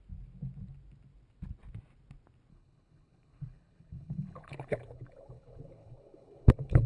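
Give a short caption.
Muffled underwater sound from a camera in a waterproof housing: low rumbling and sloshing of moving water, with a few sharp knocks.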